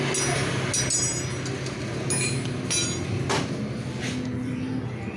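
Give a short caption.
Handling taps and light metallic clinks from a motorcycle fuel pump module being reassembled by hand.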